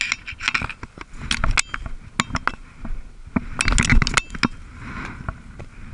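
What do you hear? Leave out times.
Close handling noise of fishing gear and dry brush: a string of clicks, scrapes and rustles.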